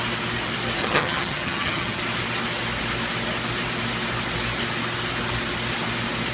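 Steady water-circulation noise with a low electrical hum, as from aquarium pumps and filtration running. There is a single brief click about a second in.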